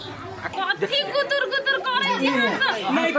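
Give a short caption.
Speech only: people talking in dialogue.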